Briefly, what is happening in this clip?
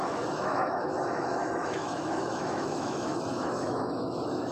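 Steel ladle stirring onions and tomatoes frying in ghee in an aluminium pot, with a few sharp metallic clinks of ladle on pot, over a steady low rumble.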